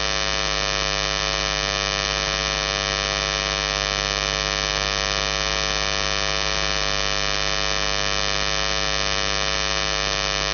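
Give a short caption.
Steady electrical hum and buzz with many evenly spaced overtones, unchanging throughout. It is interference noise on the recording, which the uploader puts down to the inverter powering the lights.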